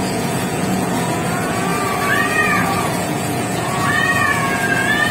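A cat meowing twice off-camera: two drawn-out calls that rise and fall, the first about one and a half seconds in and a longer one near the end. A faint steady hum lies underneath.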